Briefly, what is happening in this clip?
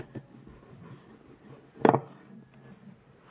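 Wooden rolling pin rolling wheat paratha dough on a granite countertop.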